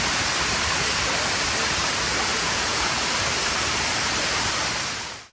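A rocky creek running, a steady rush of water, swollen after recent rain. The sound fades in at the start and fades out at the end.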